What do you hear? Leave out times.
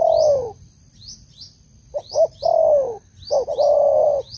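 Spotted dove cooing.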